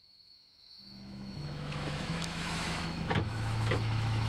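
Car driving, heard from inside the cabin: engine hum and road noise fade in about a second in, the engine note dropping in steps, with a few sharp clicks.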